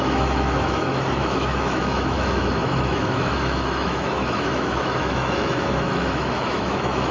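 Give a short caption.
A freight train of open hopper wagons passing close by at speed: a loud, steady rumble of the wagons and their wheels on the rails.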